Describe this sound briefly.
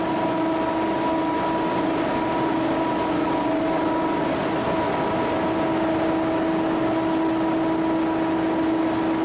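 Univac industrial vacuum loader running at a steady speed: a constant droning whine over an even hiss, unchanging throughout.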